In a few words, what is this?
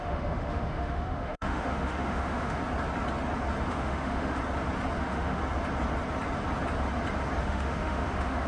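diesel locomotive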